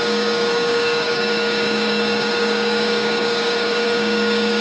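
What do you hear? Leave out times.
A compact router spinning on a LowRider CNC while it cuts MDF: a steady mechanical hum with a high whine.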